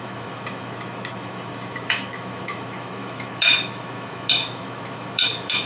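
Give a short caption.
A spoon scraping and knocking against the rim and sides of a glass bowl as a thick marinade is scraped out.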